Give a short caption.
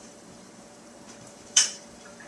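Green juice pouring from a glass measuring cup into a glass mason jar.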